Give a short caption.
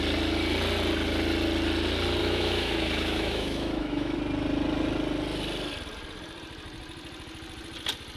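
Honda Super Cub C50's 49 cc four-stroke single-cylinder engine running under way.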